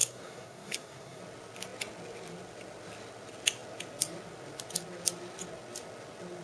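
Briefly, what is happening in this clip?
A cat batting and grabbing at a small toy dangled on a strap.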